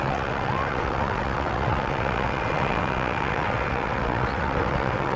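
Steady rushing noise of road traffic crossing the Golden Gate Bridge, with a low rumble and no distinct single events.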